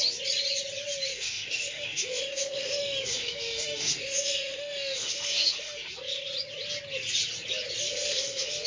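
Caged ringneck dove cooing, about five long coos roughly two seconds apart, a breeding call that the seller takes as a sign the pair will soon lay. Many small cage birds chirp steadily in the background.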